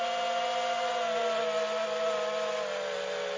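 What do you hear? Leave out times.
FPV quadcopter's brushless motors and propellers whining as heard from the onboard camera, the pitch rising and falling with throttle.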